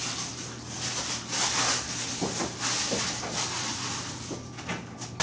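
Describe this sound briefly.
Spoons scraping and stirring melted chocolate in bowls, a steady scratchy noise over a low hum.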